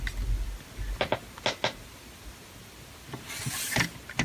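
Plastic LEGO truck model handled on a wooden surface: a few sharp clicks and taps of the bricks and wheels against the wood, and a brief rub as it is rolled along.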